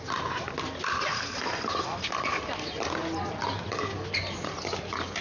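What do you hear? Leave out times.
Pickleball paddles hitting plastic balls on several courts at once: irregular, frequent hollow pops, over background chatter of players and onlookers.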